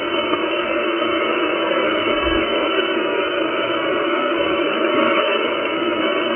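Steady hiss of band noise from an Icom IC-756PRO transceiver's speaker in upper-sideband mode as the dial is tuned down the 10-meter band between stations. A brief low thump comes about a third of the way in.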